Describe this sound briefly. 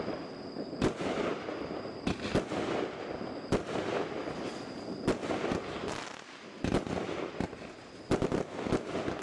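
Nova Pyrotechnics Firestorm fireworks cake, a 75-shot barrage of 20, 25 and 30 mm shells, firing continuously.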